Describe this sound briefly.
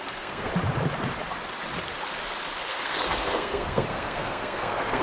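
River water rushing and splashing as a solo canoe runs a wave train.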